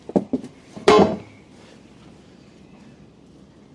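A boat's rudder being set down and put aside: a few light knocks, then one louder, brief ringing clunk about a second in.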